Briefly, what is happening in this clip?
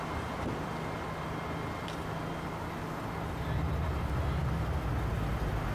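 Road traffic: cars passing by, two of them swelling up and fading away, over a steady hum of traffic.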